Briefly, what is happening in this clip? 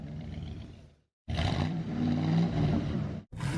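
Car engines revving in a string of short spliced clips, the pitch rising and falling with each blip of the throttle. The sound cuts off abruptly a couple of times between clips.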